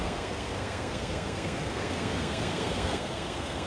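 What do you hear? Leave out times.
Steady rushing seaside noise of surf along the beach, with an irregular low rumble of wind on the microphone.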